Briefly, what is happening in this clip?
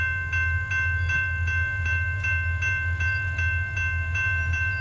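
Railroad crossing bell ringing in quick regular strokes.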